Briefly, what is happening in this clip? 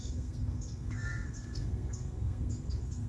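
Birds calling.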